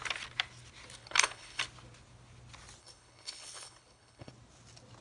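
Paper pages of a handmade junk journal being turned by hand: a few crisp rustles and crackles in the first two seconds, then a soft sliding swish about three and a half seconds in.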